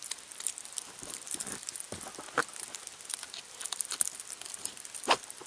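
Gear being handled and packed into a canvas backpack: fabric rustling and scattered small clicks and knocks, with the loudest sharp knock about five seconds in.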